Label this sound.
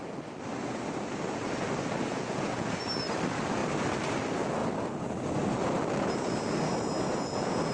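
motorcycle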